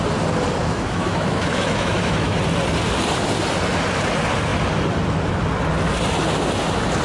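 Small lake waves washing onto a sandy beach, with wind rumbling on the microphone. The wash swells up about one and a half seconds in and again near the end.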